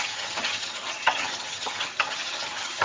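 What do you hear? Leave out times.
Onions and ginger-garlic paste sizzling in oil in a stainless steel kadai, a steady hiss, while a wooden spatula stirs in the turmeric, with scattered scrapes and knocks against the pan.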